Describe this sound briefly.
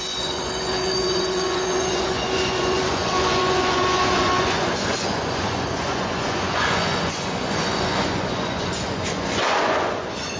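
Double-stack intermodal train's steel wheels squealing against the rails as the well cars roll slowly through a curve, several steady high-pitched squeal tones over a continuous rumble.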